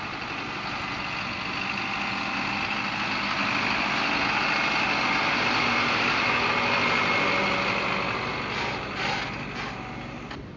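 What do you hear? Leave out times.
Isuzu NPS 4x4 truck's diesel engine and tyres on a dirt track as it tows an off-road caravan up and past.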